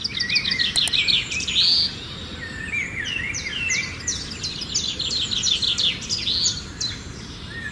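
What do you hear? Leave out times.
Several birds singing, with quick high chirps and rapid trills, over a steady low background noise.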